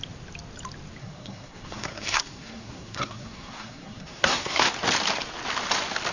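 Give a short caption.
Water being poured and splashed as pieces of squid are washed in a vessel.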